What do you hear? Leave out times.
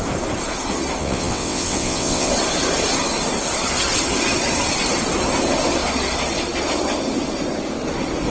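Two coupled steam locomotives running along the track, with their wheels clicking over the rail joints.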